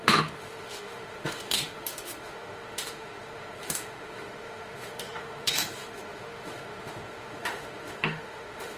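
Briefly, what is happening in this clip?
Steel smithing tools clinking against a steel anvil as tongs and a hammer are handled and a red-hot steel knife blank is laid on the anvil face: scattered, irregular metallic clinks rather than steady hammering.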